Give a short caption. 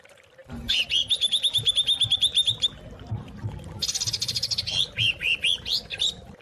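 Recorded songbird calls spliced into a tutor track for training songbirds, made of harsh, fast 'shooting' notes.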